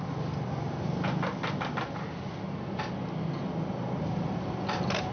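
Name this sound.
clicks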